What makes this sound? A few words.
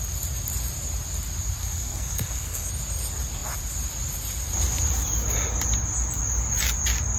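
insects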